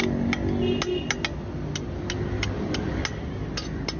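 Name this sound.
hammer on anvil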